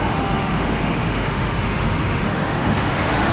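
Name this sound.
road traffic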